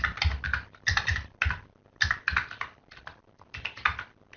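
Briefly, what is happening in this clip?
Typing on a computer keyboard.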